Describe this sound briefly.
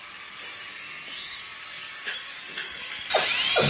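Toy RC helicopter's small electric rotor motors whirring, a thin high-pitched buzz.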